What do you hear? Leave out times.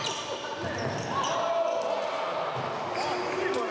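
A handball bouncing on a wooden sports-hall floor during play, repeated knocks throughout, mixed with the voices of players and people on the sideline.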